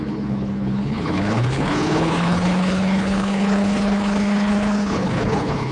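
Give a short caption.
Whipple-supercharged Ford GT's 5.4-litre V8 being revved, heard close to its exhaust tips: several quick throttle blips rising and falling.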